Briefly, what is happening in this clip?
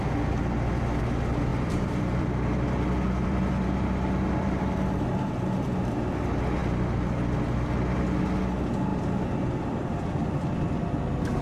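Rear-mounted diesel engine of a Volvo B10BLE single-deck bus heard from inside the passenger saloon while the bus is under way.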